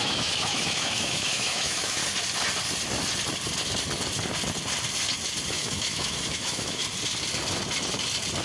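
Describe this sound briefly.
Maschio Tornado 310 flail mulcher, pulled by a tractor, shredding harvested maize stalks: a steady rushing din of the spinning rotor and chopped stalks over the tractor's engine.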